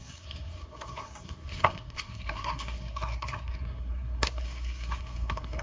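Shredded mozzarella sprinkled by hand onto sauced bread in an aluminium foil pan, landing with scattered soft ticks and light patter, with two sharper clicks about one and a half and four seconds in. A steady low rumble runs underneath.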